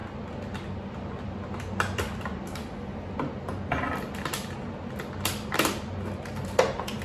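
Clear plastic blister packaging crinkling and clicking in irregular bursts as an action figure is cut and pulled free of it, over a low steady hum.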